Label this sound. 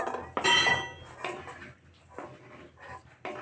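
cooking pan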